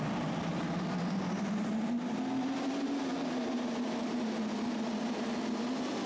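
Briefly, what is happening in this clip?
Turbocharged diesel pulling tractor running flat out under load, its engine note wavering up and down as it pulls the sled.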